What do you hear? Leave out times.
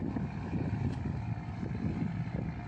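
Boat engines running with a steady hum, while gusts of wind buffet the microphone with uneven low rumbles.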